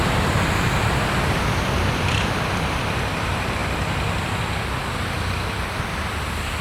Rio de Janeiro, Copacabana beach